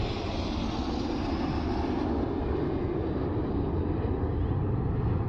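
Jet engines of a formation of six aerobatic jets passing by: a loud, steady rushing jet noise that swells as it begins, its higher hiss easing off about halfway through.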